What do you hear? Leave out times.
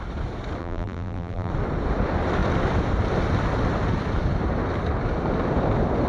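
Alpine skis scraping and hissing over crisp, crunchy piste snow, with wind rushing over the microphone.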